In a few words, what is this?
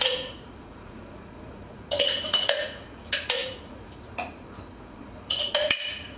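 dishes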